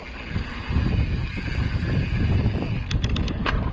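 Wind buffeting the camera microphone over the rumble of a mountain bike rolling along a dirt trail. A quick run of sharp clicks comes about three seconds in.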